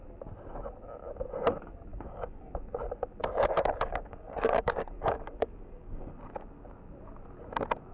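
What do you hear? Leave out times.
Handling noise from a small handheld camera.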